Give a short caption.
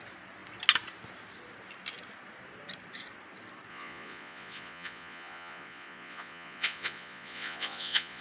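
Scattered small clicks and knocks of homemade toy harvester parts being handled and fitted together by hand.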